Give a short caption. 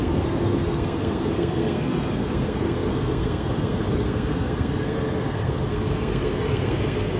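Electric passenger train running on the tracks of a covered station hall: a steady rumble and hum that slowly fades.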